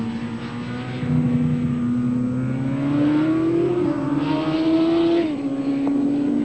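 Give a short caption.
Suzuki GSX-R750's inline-four engine running hard at racing speed, its pitch climbing and falling with the throttle.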